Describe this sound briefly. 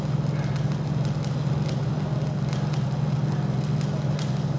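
Arc welding on a steel auger: a continuous crackle of the arc over a steady low hum.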